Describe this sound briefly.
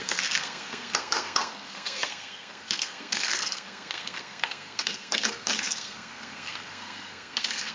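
A metal spoon scraping and clinking against a stainless steel bowl while tossing cut fruit in chili sauce.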